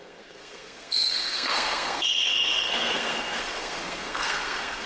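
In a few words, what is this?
table tennis ball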